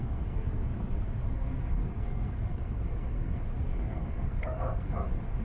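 Liquid acid poured from a plastic bottle into a small glass bottle, faint against a steady low background rumble. A brief spoken word comes near the end.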